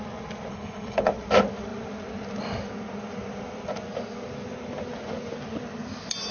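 Honeybees buzzing in a steady hum around an open hive, with a few sharp knocks and scrapes of a knife working comb against the hive box, the loudest about one and a half seconds in.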